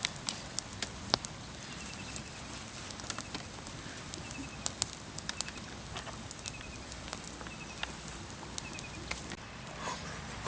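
Wood fire crackling with scattered sharp pops and snaps, while a small bird repeats a short chirp of three or four quick high notes every second or two.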